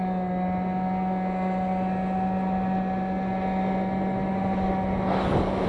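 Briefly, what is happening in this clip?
Aprilia SR50R scooter's 50cc two-stroke single-cylinder engine at full throttle.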